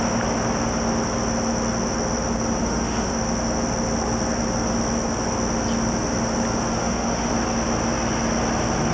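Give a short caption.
Steady outdoor insect chorus holding two high, unchanging tones over a steady low hum.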